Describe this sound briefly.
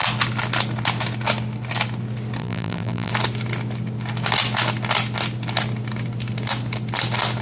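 A plastic 3x3 Rubik's cube being turned fast by hand during a solve.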